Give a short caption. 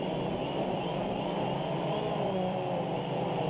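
DJI Phantom FC40 quadcopter's four electric motors and 9450 propellers whining steadily in flight, heard up close from the onboard camera. Several pitches waver slowly up and down as the motors speed up and slow down to hold the craft.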